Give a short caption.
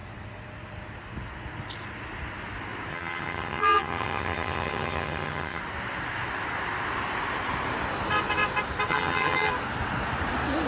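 Vehicle horns sounding from a passing convoy of emergency vehicles over steady traffic and engine noise.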